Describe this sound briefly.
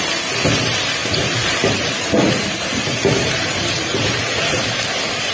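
Mutton pieces with garlic and ginger paste sizzling steadily as they fry in hot oil in a pan, stirred with a spatula that makes a few soft scraping strokes.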